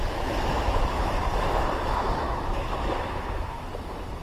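Small waves washing onto a shingle beach, the wash swelling a second or so in and easing off, with wind rumbling on the microphone.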